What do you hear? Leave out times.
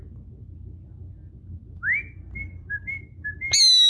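Indian ringneck parakeet making a string of short chirps and whistles.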